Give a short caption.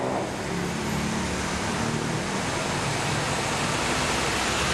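Street traffic with vehicle engines running and passing by, their pitch rising and falling as they speed up and slow down, over a steady roadway noise.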